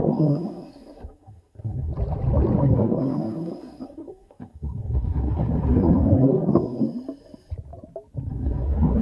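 Underwater-style ambient sound bed: low rumbling, gurgling swells that rise and fade about every two to three seconds, some carrying faint high shimmering tones.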